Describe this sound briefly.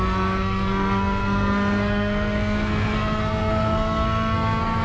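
Mazda Miata NB's four-cylinder engine heard from inside the cabin under hard acceleration.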